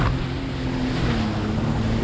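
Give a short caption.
Sea-Doo Fish Pro personal watercraft running steadily at cruising speed, about 24 miles an hour. Its engine makes a steady drone that wavers slightly in pitch, over rushing water spray and wind on the microphone.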